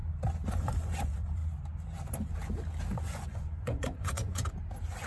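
Car seatbelt webbing being pulled and slid around a fabric pet carrier, with a quick cluster of sharp metal clicks from the seatbelt hardware about three and a half seconds in.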